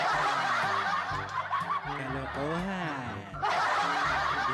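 Canned crowd laughter in two bursts, the second starting just under three and a half seconds in.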